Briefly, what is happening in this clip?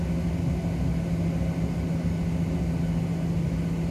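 Cabin noise inside a Southwest Boeing 737 taxiing, heard over the wing.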